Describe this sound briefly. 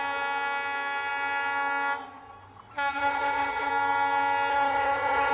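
WDP 4D diesel locomotive blowing its air horn in two long blasts as it approaches.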